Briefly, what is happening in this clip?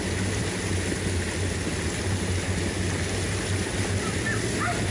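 Water rushing and churning along a small irrigation channel over a steady low engine hum.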